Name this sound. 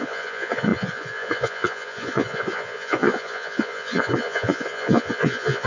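wind buffeting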